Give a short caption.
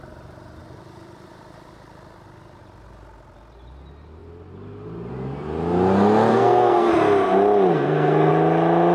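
Porsche 996 Carrera 4S's 3.6-litre flat-six pulling hard through the gears: the engine note climbs, drops back at each upshift and climbs again.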